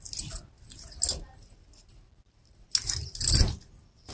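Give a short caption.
Intermittent clinks and scrapes from handling goat head and legs during cleaning.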